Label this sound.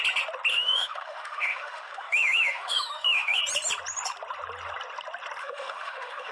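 thrush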